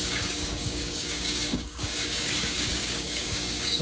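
Fingertips rubbing olive oil and dried seasonings around a metal cookie sheet: a faint, steady rubbing with a brief pause about two seconds in.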